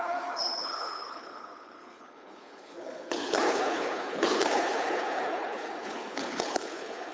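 Squash ball being struck by rackets and smacking off the court walls during a rally: several sharp smacks from about three seconds in.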